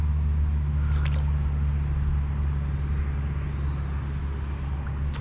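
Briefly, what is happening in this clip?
A steady low rumbling hum.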